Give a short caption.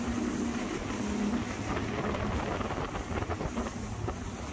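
Bass boat's outboard motor running under way against a fast river current, with wind and rushing water.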